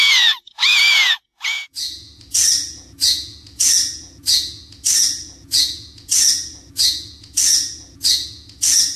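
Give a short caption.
Mouse squeaks in three runs.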